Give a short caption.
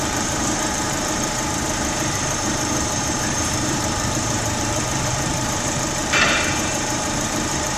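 The 2007 Holden Astra AH's 1.8-litre four-cylinder petrol engine idling steadily at about 780 rpm, with a lean fault (P0170, fuel system lean) logged from a vacuum leak.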